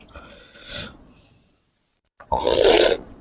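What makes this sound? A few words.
slurping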